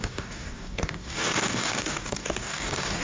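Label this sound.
dry leaves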